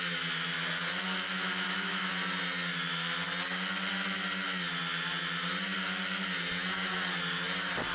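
Multirotor drone's electric motors and propellers humming steadily from on board, the pitch rising and falling slightly as it descends. About eight seconds in, a loud rattling clatter as it touches down on the concrete.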